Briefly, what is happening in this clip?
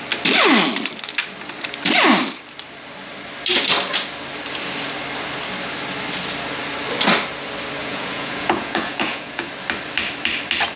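A cordless power ratchet whirs in several short bursts, backing out the 10 mm bolts of a Ford 4F50N transmission's servo cover.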